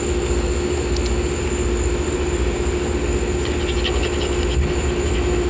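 Steady outdoor background: a low hum and a thin high steady tone over low rumbling noise, with a few faint clicks and a soft thump near the end.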